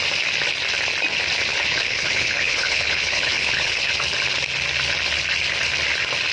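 Browned chicken pieces frying in hot oil in a wok: a steady sizzle, with a few light taps of metal tongs as pieces are turned and lifted out.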